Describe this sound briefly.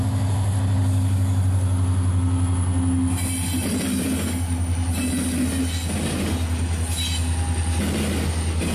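Norfolk Southern EMD SD70M diesel locomotive approaching under power: its 16-cylinder two-stroke engine makes a loud, steady low drone.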